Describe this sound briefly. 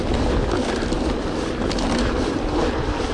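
Mountain bike riding along a trail: wind buffeting the microphone over a steady rumble of tyres and bike, with scattered small clicks and rattles.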